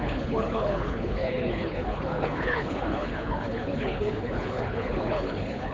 Calle de Fray Ceferino González, Madrid, Spain - Rastro field recording
Rastro Field recording ( Organillo included, typ. traditional tune)
Zoomh1+Soundman – OKM II Classic Studio Binaural